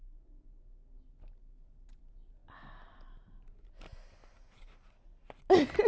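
Packaging handled close to the microphone: short bursts of rustling and crinkling, made on purpose as an ASMR-style break. Just before the end comes a short, louder vocal sound like a sigh.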